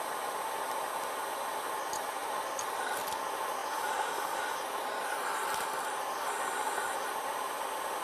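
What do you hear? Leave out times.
Bench fume extractor fan running, a steady rushing hiss that starts abruptly and holds an even level throughout.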